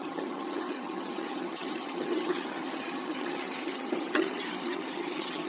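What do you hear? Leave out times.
Chicken curry sizzling in a nonstick kadai while it is stirred with a wooden spatula, under a steady hum. The spatula knocks against the pan now and then.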